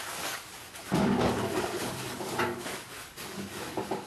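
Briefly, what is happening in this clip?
Scattered knocks and clatter of kitchen items being handled and set down on a counter.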